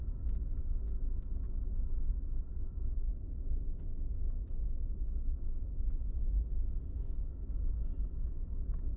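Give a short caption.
Steady low rumble of the Amtrak Empire Builder passenger train running, heard from inside the car.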